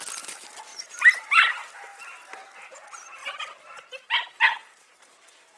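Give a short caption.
Young podenco puppies yapping and yelping in repeated rapid bursts of short, high-pitched calls.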